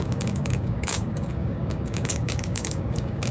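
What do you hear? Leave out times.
Plastic wrapper of an LOL Surprise SOO Mini toy ball crinkling and tearing as it is peeled off by hand.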